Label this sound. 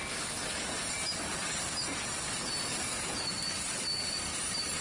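train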